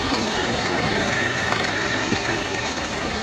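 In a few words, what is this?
car engine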